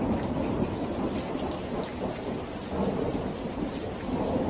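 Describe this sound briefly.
Steady heavy rain.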